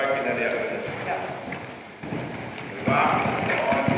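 A horse's hoofbeats on soft arena footing, in the three-beat rhythm of a canter, growing clearer from about halfway through. A person's voice is heard talking over them.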